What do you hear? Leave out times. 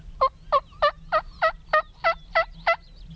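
Turkey yelping.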